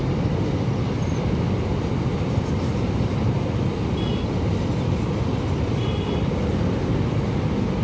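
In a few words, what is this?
train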